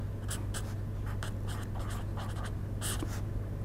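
Pen scratching faintly on paper in a few short strokes as letters are written and underlined, over a low steady hum.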